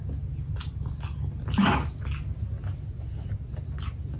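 A dog gives one short vocal sound about two seconds in, among faint clicks and rustles from crab legs being eaten.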